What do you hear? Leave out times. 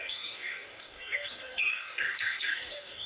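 Several birds singing and chirping at once, a dense chorus of quick trills and rapidly repeated notes that overlap without a break.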